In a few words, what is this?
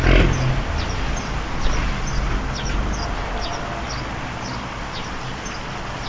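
footsteps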